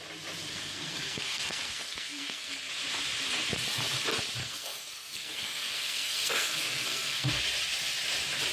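Samsung EcoBubble 8 kg front-loading washing machine running a wash, its drum turning and the laundry swishing inside. The swishing is a steady hiss that eases briefly about halfway, with a few light knocks and one low thump near the end.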